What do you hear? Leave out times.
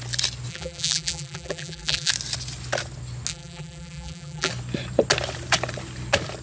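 Wooden pestle pounding red chillies and garlic in a wooden mortar.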